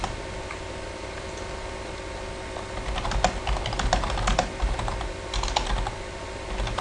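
Typing on a computer keyboard: an uneven run of quick key clicks, thickest in the second half.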